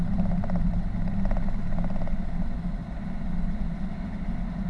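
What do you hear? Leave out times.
Car driving on a freeway, heard from inside the cabin: steady road and engine noise with a low drone.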